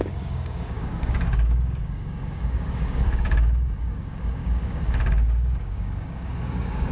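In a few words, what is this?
car engine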